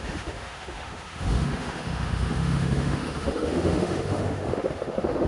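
Wind buffeting the microphone at the open window of a slowly moving vehicle, with the engine and tyres running underneath; it gets louder about one and a half seconds in.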